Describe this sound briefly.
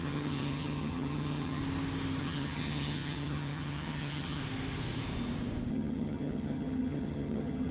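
Claas Jaguar 950 forage harvester running under load while chopping maize, a loud steady drone with a humming tone, mixed with the tractor pulling the trailer alongside.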